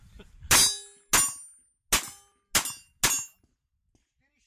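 Five pistol shots, about two a second, each followed by the short metallic ring of a steel target plate being hit.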